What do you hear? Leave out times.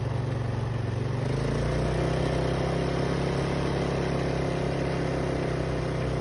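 Polaris Sportsman 570 ATV's single-cylinder engine running while riding.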